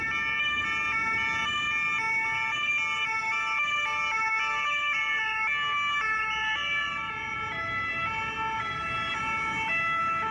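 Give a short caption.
French two-tone emergency sirens (deux tons) sounding continuously, each stepping back and forth between two notes, over the rumble of heavy road traffic.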